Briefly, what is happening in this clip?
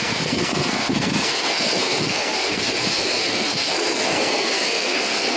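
Steady hiss and scrape of a snowboard sliding on packed snow, mixed with wind rushing on the microphone and a few small knocks.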